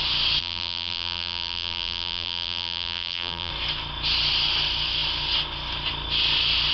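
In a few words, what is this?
airbrush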